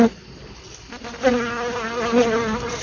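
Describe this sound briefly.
Honeybees buzzing close by.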